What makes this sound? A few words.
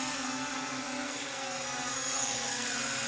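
drone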